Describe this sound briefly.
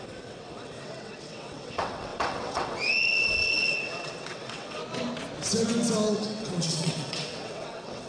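Two sharp knocks.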